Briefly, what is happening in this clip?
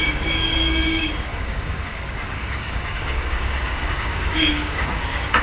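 Large hand-spun potter's wheel turning on its pivot under a clay pot being thrown, a steady low rumble.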